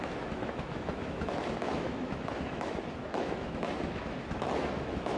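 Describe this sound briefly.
Aerial fireworks display: a continuous barrage of launches and bursting shells with crackling.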